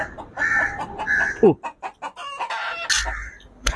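Domestic hen clucking, short calls repeating about every half second and then more scattered. There is a single sharp clap or tap near the end.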